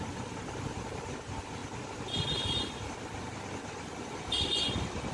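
Steady low mechanical rumble like an idling engine, with two brief high-pitched sounds, one about halfway through and one near the end.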